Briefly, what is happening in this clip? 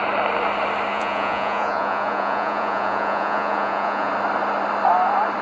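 Tecsun PL-600 shortwave receiver on the 10 m amateur band in SSB mode: steady hiss and static with a weak, garbled single-sideband voice of a distant ham station calling CQ DX, over a steady low hum.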